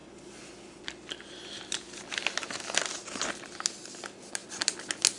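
Clear plastic zip-top bag crinkling as it is handled and pulled open, a quick run of crackles that thickens from about two seconds in.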